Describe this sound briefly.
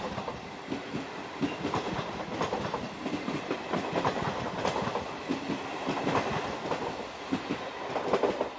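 Trenitalia E.464 electric locomotive pulling away past at close range, its motors whining in steady tones that rise in pitch.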